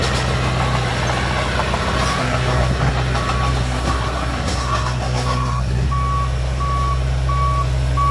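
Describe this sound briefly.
Small crawler bulldozer's diesel engine running steadily as it pushes dirt.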